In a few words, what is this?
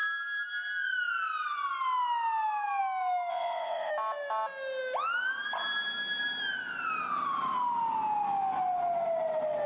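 fire engine siren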